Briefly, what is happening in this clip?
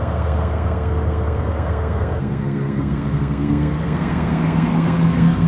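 Diesel passenger trains pulling away under power, one after another. First a class 43 HST power car's engine running under load.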